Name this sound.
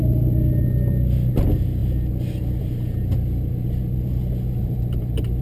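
car engine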